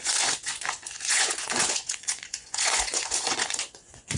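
Foil wrapper of a 2020 Bowman 1st Edition baseball card pack crinkling and tearing as it is ripped open and the cards are pulled out, in two main spells of crackling.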